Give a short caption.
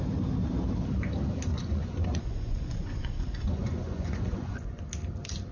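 Wet squishing of sour-cream-baked crucian carp as it is set down on a plate with a spatula.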